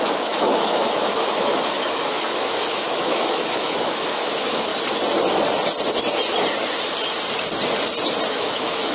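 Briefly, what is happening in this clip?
Steady hiss of rain.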